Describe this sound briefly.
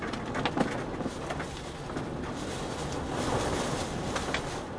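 Storm wind gusting against a parked car, with many sharp ticks of rain and wind-blown debris striking the body and windshield.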